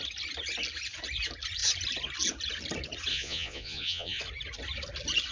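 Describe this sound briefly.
A flock of budgerigars chattering continuously, a dense mix of quick warbling chirps and squawks, with scattered short clicks.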